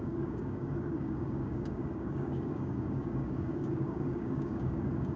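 Steady cabin noise inside a Boeing 737 during its descent: a low drone of the jet engines and airflow, with a few faint ticks.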